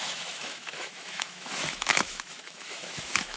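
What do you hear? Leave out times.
Tall grass rustling and swishing as a person moves and works through it, handling and pulling plant stems, with many sharp snaps and clicks.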